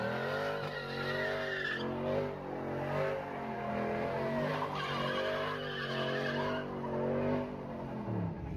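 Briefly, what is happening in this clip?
Pickup truck engines revved hard during burnouts, pitch sweeping up and down, with the rear tires squealing as they spin.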